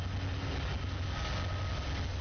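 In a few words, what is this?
freight train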